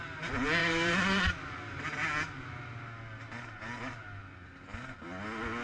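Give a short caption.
Dirt bike engine on the track, revving up through the gears again and again, its pitch climbing in steps and falling back as the throttle is eased, with wind and rattle over the camera.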